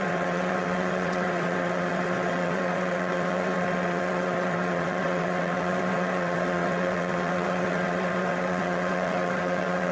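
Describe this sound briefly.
Steady machine drone: a low hum with several steady higher tones, unchanging throughout.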